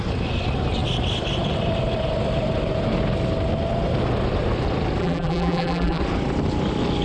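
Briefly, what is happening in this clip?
Rimo go-kart's engine running at racing speed, heard from the kart itself, its note rising and falling with the throttle through the corners over a steady rumble. A few brief higher-pitched hisses cut in now and then.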